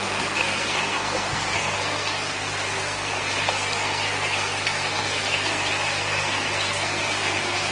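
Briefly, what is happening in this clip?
Aquarium filter pump running steadily: water splashing and trickling over a low, even electric hum.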